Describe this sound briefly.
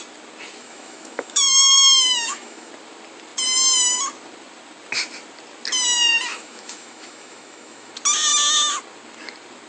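A grey kitten meowing again and again.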